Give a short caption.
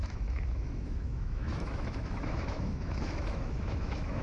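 Mountain bike riding fast down a dirt jump trail: wind buffeting the microphone over the rumble of knobbly tyres on packed dirt, with occasional knocks and rattles from the bike over the bumps and jumps.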